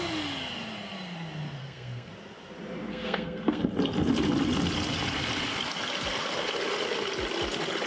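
Numatic George wet-and-dry vacuum's motor winding down after being switched off, its whine falling in pitch over about two seconds. Then, from about three seconds in, water being poured from a plastic container into a plastic bucket.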